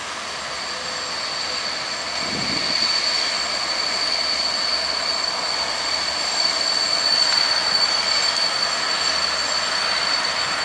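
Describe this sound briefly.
GM-engined diesel-electric locomotive (LDE 1132) rolling slowly into the station with its passenger train.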